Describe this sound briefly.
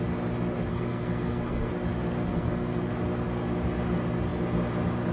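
Maytag MHWZ600TB01 front-load washer running with its drum turning.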